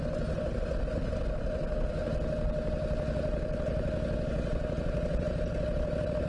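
Harley-Davidson Panhead V-twin engine running at a steady cruise as the motorcycle rides along, its pushrods freshly repaired. The pitch and level stay even, with no revving or gear change.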